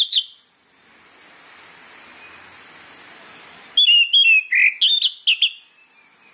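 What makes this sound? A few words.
thrush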